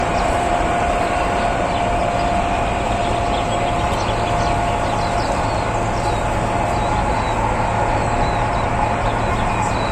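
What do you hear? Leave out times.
Outdoor background.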